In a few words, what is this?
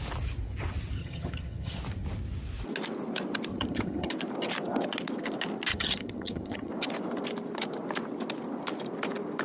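shovel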